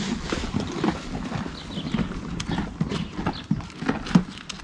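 Footsteps on hard ground: irregular light knocks and scuffs, a few to the second.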